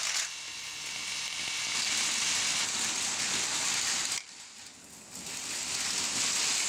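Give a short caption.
Battery-powered Plarail Advance toy trains running on plastic track: small motors whirring and wheels rattling over the track, with a faint steady hum. The sound drops off and comes back abruptly a few times.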